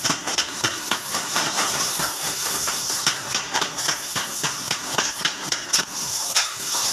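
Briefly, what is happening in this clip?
Coal forge fire under forced air, a steady hiss, with many sharp, irregular knocks and clatter over it.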